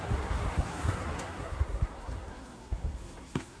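Electric fan blowing air across the microphone, a steady rush with low buffeting, that dies away through the second and third seconds as the fan, switched off through a smart plug, spins down.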